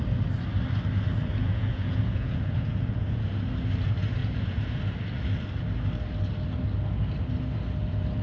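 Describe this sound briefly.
Steady engine hum, a constant low drone with a held tone over a rushing noise layer, unchanging throughout.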